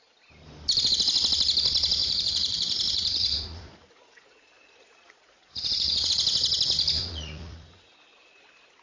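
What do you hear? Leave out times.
Crested jay (cililin) giving its rapid, machine-gun-like rattling call.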